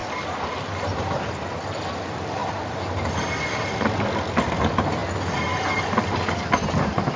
Trams, bikers, skaters.
Tech Note : Sony PCM-D100 internal microphones, wide position.
19 September, ~14:00